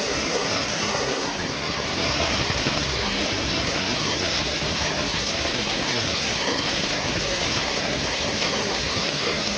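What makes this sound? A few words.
flowing water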